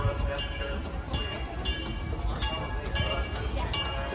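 Steam locomotive bell ringing in steady strokes, roughly one every half second or so, over a low rumble from the train rolling into the station. The bell marks the train's arrival.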